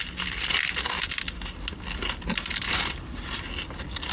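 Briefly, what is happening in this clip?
Paper pie sleeve crinkling and the crisp crust of a fried apple pie crunching as it is bitten and chewed: irregular runs of crackles and rustles in several bursts.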